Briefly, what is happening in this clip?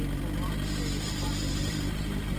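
Outboard motor on a small fishing boat running steadily at trolling speed, an even low drone.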